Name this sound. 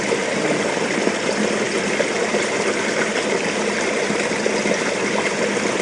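stream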